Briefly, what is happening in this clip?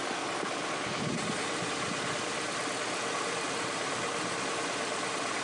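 2000 Honda Accord's 2.3-litre four-cylinder engine idling steadily.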